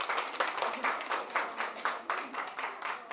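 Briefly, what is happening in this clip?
Audience applauding: many people clapping at once.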